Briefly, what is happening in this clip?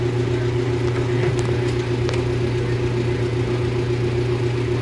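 Steady low machine hum that does not change, with a few faint ticks.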